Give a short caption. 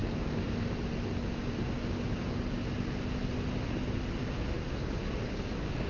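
Wind rushing over a camera mounted on the outside of a moving car.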